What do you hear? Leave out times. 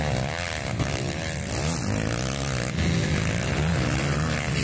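Racing motorcycle engines running at high revs, their pitch rising and falling again and again as the bikes accelerate, shift and brake.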